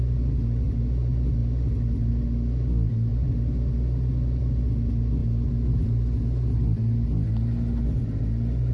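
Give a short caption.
1976 Datsun B210's 1.4-litre four-cylinder engine idling roughly, heard from inside the cabin.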